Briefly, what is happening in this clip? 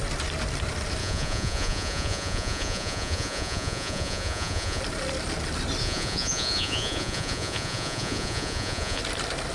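Small K'nex solar-panel motors and plastic gear trains whirring steadily, heard close up from on board the buggy as it crawls along in low gear on weak sunshine.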